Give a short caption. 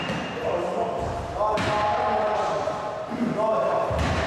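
A basketball bouncing on a wooden gym floor among players' shouts, all echoing in a large hall.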